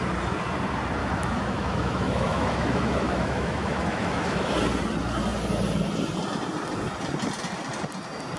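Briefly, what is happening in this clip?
KiwiRail DFT-class diesel-electric locomotive running slowly past at close range: its EMD two-stroke diesel engine runs steadily under the noise of its wheels rolling over the rails.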